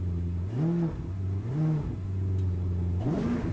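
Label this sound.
car engine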